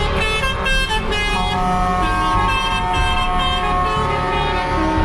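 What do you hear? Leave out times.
Truck air horns and other vehicle horns honking over traffic noise.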